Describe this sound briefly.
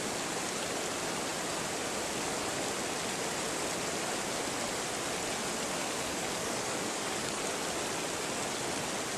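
Waterfall: water pouring over rock ledges in a steady, unchanging rush.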